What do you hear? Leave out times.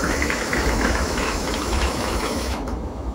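Aerosol can of shaving foam spraying a continuous line of foam.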